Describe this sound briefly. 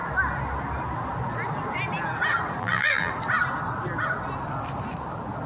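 American crows cawing.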